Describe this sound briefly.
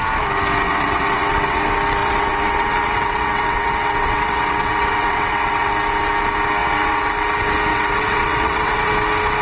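Racing motorcycle's engine running at high, steady revs over heavy wind noise.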